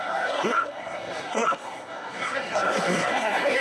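A group of people chattering and calling out, with two short loud cries about a second apart.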